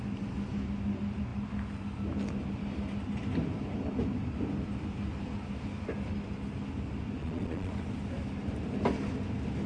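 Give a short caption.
Norfolk Southern EMD GP38-2 diesel locomotive running with a steady low hum as it moves freight cars. There are a few sharp clanks and wheel clicks from the rolling cars.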